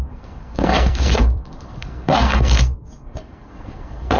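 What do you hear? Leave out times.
A kitchen knife pressed down through a thick slab of slime onto a wooden cutting board, scoring it over and over.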